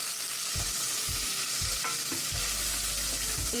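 Sliced onions, chili pepper and a stock cube sizzling in hot oil in a stainless steel pot, stirred with a wooden spoon. The frying makes a steady hiss under a few soft knocks of the spoon.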